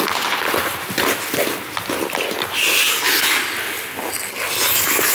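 Ice hockey skates on rink ice with repeated sharp clicks of sticks handling a puck; a louder hiss of blades scraping the ice swells near the end.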